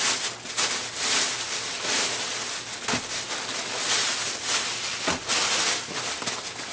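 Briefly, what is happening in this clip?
Thin plastic grocery bags rustling and crinkling as they are handled and unpacked, with a few sharp clicks along the way.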